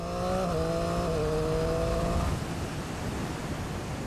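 Triumph Street Triple's three-cylinder engine accelerating, its note rising in pitch. About halfway through the engine note fades and wind rush on the helmet camera takes over.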